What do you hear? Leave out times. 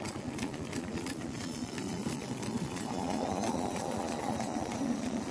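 7¼ inch gauge miniature steam locomotive running along the track, heard from the driver's seat just behind the boiler: steady steam hiss and working noise with the wheels clicking over the rails.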